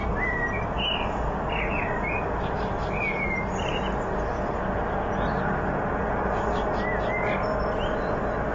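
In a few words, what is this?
blackbird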